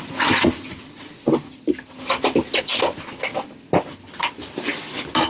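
Cotton t-shirt rustling and scraping as it is pulled and worked down over a frame of wire coat hangers and cardboard: irregular short rustles with a few light clicks.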